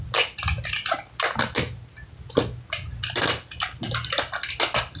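Irregular crackling and clicking of the plastic wrapping on LOL Surprise toy balls as they are handled and unwrapped by hand.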